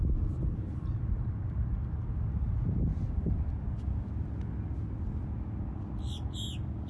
sound-aggressive bird calls at beach
Beach in Florida
beach, birds, aggressive, waves, field-recording